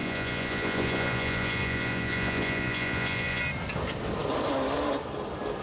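Tail end of a freight train of autorack cars rolling away on the rails. A grade-crossing bell rings steadily, then stops just past halfway, a sign that the train has cleared the crossing.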